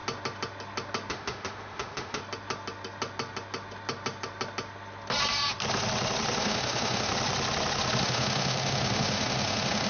Sound effects > Other mechanisms, engines, machines
Eyelet machine Sewing Workshop
An eyelet machine ("occhiellatrice" in italian) start, idle, run, and stop. Sartoria Sacripante, Verona, Italia, december 2025 Recorded with Audix SCX-One-Hc & Tascam FR-AV2